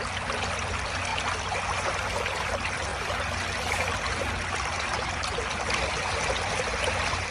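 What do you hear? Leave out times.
Shallow floodwater running steadily over a low bank, a continuous rushing and trickling.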